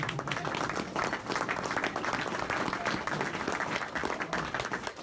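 A small group of people applauding. A few scattered claps swell into dense clapping that fades out at the end.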